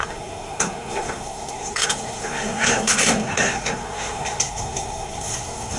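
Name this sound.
kitchen utensils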